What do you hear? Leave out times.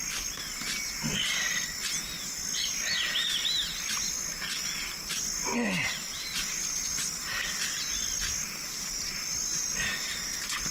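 Rural tropical ambience: a steady high-pitched insect chorus with many small bird chirps.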